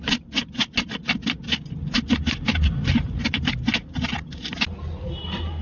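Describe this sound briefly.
A kitchen knife chopping a red onion on a wooden cutting board.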